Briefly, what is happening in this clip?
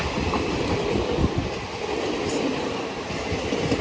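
Indian Railways train on the Mysore–Bangalore line.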